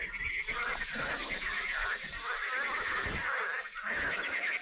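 A chorus of frogs calling continuously, many overlapping repeated croaks, with a few low knocks underneath.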